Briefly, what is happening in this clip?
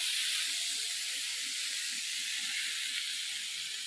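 Fried soya chunks with capsicum and tomato sizzling in a hot metal kadai that is off the flame; the sizzle fades away steadily. A metal spatula scrapes and taps against the kadai as the food is scooped out.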